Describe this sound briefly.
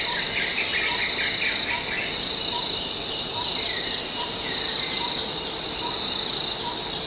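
Jungle insect chorus: several insects trilling steadily at high pitch.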